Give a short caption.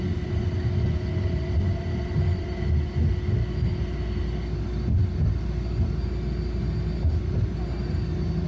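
Toyama Chitetsu city streetcar running along the street, heard from inside the passenger cabin: a steady low rumble of wheels on rail under a constant hum.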